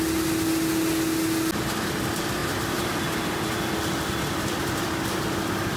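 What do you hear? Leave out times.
Takano B201-1500 slitter rewinder running at speed while slitting PE-laminated cup stock: a steady mechanical hum with one strong constant tone over broad machine noise.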